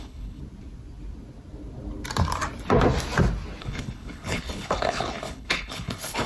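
Hardcover picture book being handled and a page turned: paper rustling with two sharp knocks about two and a half seconds in, after a near-silent start.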